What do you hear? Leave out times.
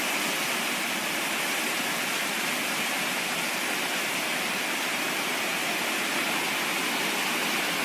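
Muddy flash-flood water and debris rushing down a street, a steady, unbroken rush of torrent noise.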